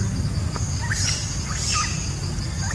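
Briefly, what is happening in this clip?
Outdoor ambience: a steady high insect buzz that pulses on and off, with scattered short high chirps and a low rumble underneath.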